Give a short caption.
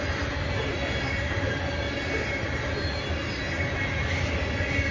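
Freight train tank cars rolling past on steel rails: a steady rumble of wheels on track, with a thin, steady squeal from the wheels.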